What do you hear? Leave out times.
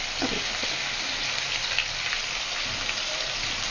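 Chicken wings coated in a dry flour and cornflour batter deep-frying in hot oil in a wok.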